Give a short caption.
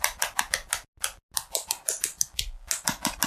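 LEGO bricks being pressed together by hand.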